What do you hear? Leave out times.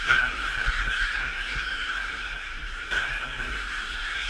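A pack of electric 4x4 short-course RC trucks racing on a dirt track, their motors making a steady high whine.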